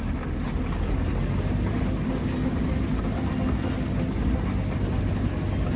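Maruti Suzuki Gypsy 4x4 driving along, a steady low engine drone with road rumble that holds an even pitch throughout.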